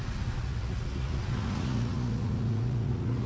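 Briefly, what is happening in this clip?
Supercharged Corvette C6's LS3 V8 running under way, heard from inside the cabin.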